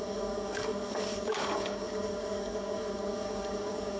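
Electric potter's wheel motor humming steadily while a loop trimming tool scrapes clay from the foot of a spinning leather-hard bowl, peeling off ribbons of clay. Two sharper scrapes come about a second in and one and a half seconds in, the second the loudest.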